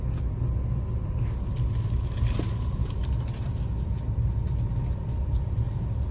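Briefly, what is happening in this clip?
Chinese high-speed bullet train running at speed, heard inside the passenger cabin as a steady low rumble with a faint steady whine above it.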